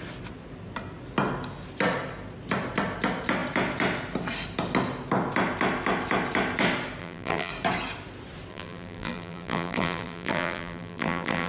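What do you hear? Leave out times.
Chef's knife slicing radishes on a plastic cutting board.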